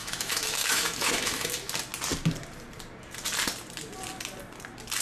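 Foil wrappers of trading-card packs crinkling and crackling as they are handled, in irregular rustles.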